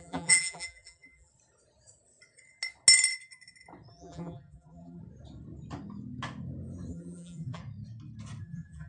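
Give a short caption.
Metal spoon clinking against a ceramic coffee mug as the coffee is stirred.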